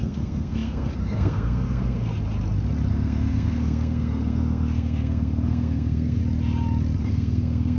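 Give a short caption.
Dune buggy engine running under way, its low note holding steady for stretches and stepping up and down in pitch several times as the throttle changes.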